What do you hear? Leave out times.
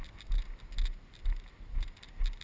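A person's footsteps walking through knee-high wet pasture grass, heard from a body-worn camera.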